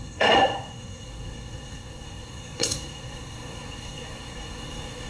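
A sharp metallic clank of a utensil knocking against the wok about half a second in, ringing briefly, then a lighter click near three seconds, over a steady faint hiss.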